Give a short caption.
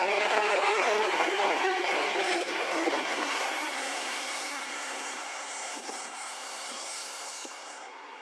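Seibu Railway 101-series and 301-series yellow electric train passing close by as it slows for its stop, with a whine that falls steadily in pitch under the noise of the wheels on the rails.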